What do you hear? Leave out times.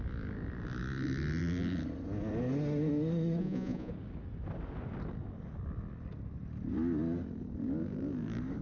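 Dirt bike engine ridden hard off-road, revving up and dropping back again and again as the rider works the throttle and gears.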